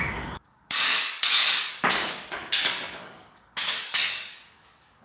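Hammer blows on a steel cam-bearing installer bar driving a new camshaft bearing into its bore in an LS V8 block, about seven sharp metallic strikes at uneven intervals, each ringing briefly.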